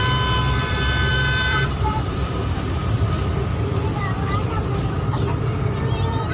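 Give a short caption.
Bus engine running under way with road rumble, heard from inside the cab.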